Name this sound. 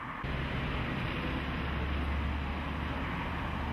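fuel pump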